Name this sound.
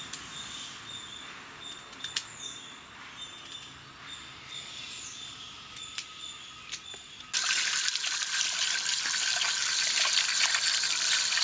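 running water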